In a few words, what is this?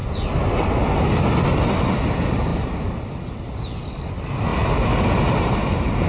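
sea waves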